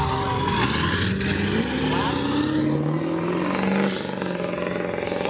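Car engine accelerating, its pitch climbing steadily for about three seconds, then dropping back near the end. The sound cuts in abruptly just after the start.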